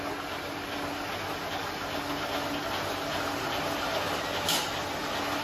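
Electric scrap-wire stripping machine running as a thick, very hard HDPE-sheathed cable is forced through its rollers and blade, a steady mechanical rumble with a faint hum. One sharp crack comes a little before the end.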